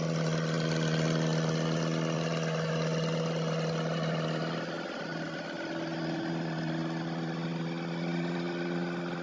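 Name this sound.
tractor engine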